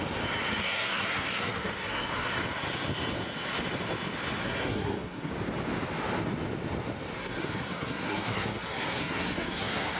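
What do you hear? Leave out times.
Twin Rolls-Royce Trent 700 turbofans of an Airbus A330-300 airliner running as it moves along the ground toward departure, a steady jet rumble and whine that grows louder as the plane comes nearer.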